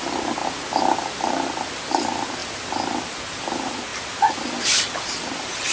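A cat purring, the purr coming in short, even pulses about two or three times a second, with a brief rustle near the end.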